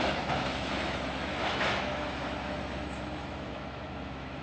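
Link-Belt tracked excavator's diesel engine running steadily during demolition, with two short crashes of brick and timber debris, one at the very start and one about two seconds in.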